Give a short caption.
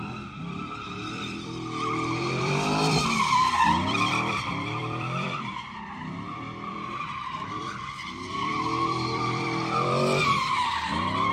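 Pickup truck doing donuts: its engine revs up and down over and over while the rear tires squeal continuously against the pavement.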